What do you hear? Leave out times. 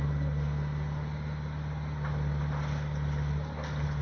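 John Deere tracked excavator's diesel engine running steadily while its arm tears into a wood-frame house, with the cracking and crunching of splintering framing and falling debris.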